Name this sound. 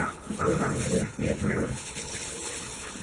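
dog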